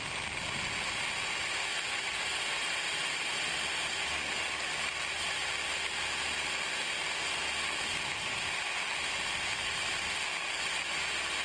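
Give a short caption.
Radio-controlled helicopter's motor, drivetrain and rotors running steadily in flight, heard from a camera mounted on the helicopter itself: a constant mechanical whine over a steady rush, with an uneven low rumble.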